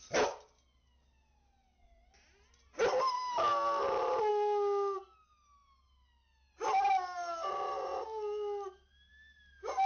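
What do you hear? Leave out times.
German shepherd howling at passing fire truck sirens.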